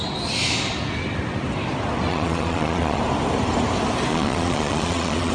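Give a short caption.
Motorbike passing on the road.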